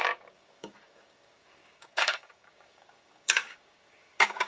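Small hard objects clattering and rattling as they are handled, in four short bouts of quick clicks, the longest and loudest near the end.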